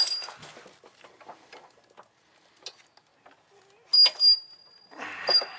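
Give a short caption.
Metal clinks and jangling from bolts and hand tools being handled against the car's steel subframe and body, with a few sharp ringing taps and some scraping.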